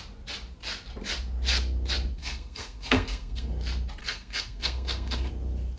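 An Airedale terrier's wiry coat being hand-stripped: fingers pluck out dead hair in short scratchy pulls, about three a second.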